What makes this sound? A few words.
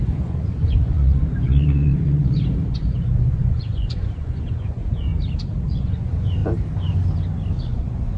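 bird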